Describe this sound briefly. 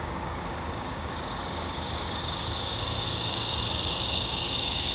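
Steady low rumble of distant engines.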